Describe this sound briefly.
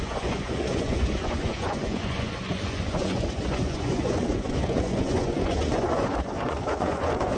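Wind rushing over the microphone from a moving passenger train, over the train's steady running rumble.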